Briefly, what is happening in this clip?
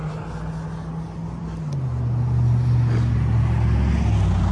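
Road traffic going by: several vehicles pass one after another, their tyre noise swelling and fading.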